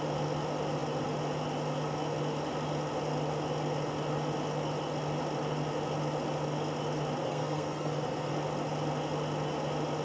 Tascam DR-05. Recorded by me.